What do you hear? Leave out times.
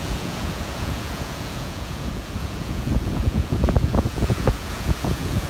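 Rough sea surf breaking and washing up on a sandy shore, with wind buffeting the microphone.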